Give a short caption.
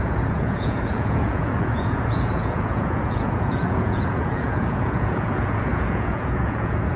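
Small birds chirping over and over, many short quick chirps, over a steady rushing background noise outdoors.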